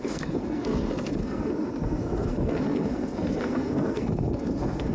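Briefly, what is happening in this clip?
Radon DEFT 10 electric mountain bike ridden down a rough trail: steady tyre rumble over dirt and roots with many rattles and knocks from the bike.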